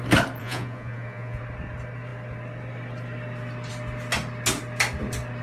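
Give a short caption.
A steady low hum under handling noise.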